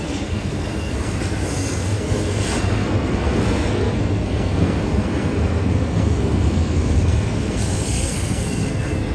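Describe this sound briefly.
Freight train of autorack cars rolling past at close range: a steady rumble of steel wheels on the rails, with faint high wheel squeals now and then.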